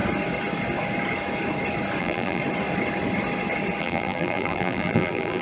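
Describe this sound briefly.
Steady cabin hum of a Boeing 737-800's air-conditioning and ventilation while parked.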